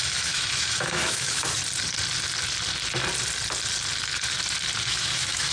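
Butter melting in a small frying pan on a gas burner, sizzling steadily as the water in it boils off and white foam rises to the top to be skimmed off. A few sharp clicks and pops stand out above the sizzle.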